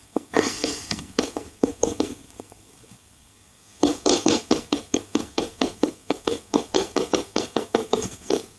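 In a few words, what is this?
toy figurine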